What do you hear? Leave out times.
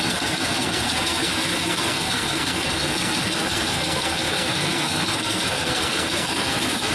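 Steady, even running noise of machinery, unbroken and without a clear rhythm.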